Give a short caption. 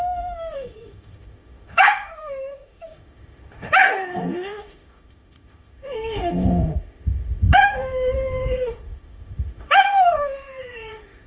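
A dog vocalizing insistently at its owner.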